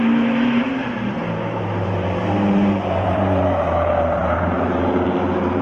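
Engines of two small race cars running at speed, one dropping in pitch about half a second in as it eases off, then rising again and holding steady.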